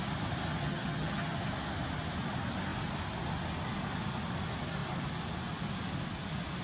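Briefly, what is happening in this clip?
Steady outdoor background noise: a constant hiss like wind or distant traffic, with no single clear source standing out.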